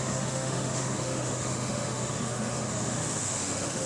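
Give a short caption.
Motorcycle engines running at a steady cruising speed, a continuous engine drone mixed with wind and road noise.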